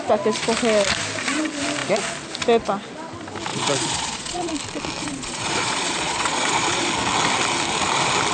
Sound effects > Objects / House appliances
Grinding cumin in La Cancha market in Cochabamba, Bolivia.